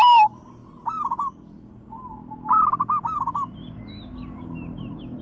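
Zebra dove (perkutut) cooing: phrases of quick rolling notes, loudest right at the start, a short phrase about a second in and a longer run of notes about three seconds in.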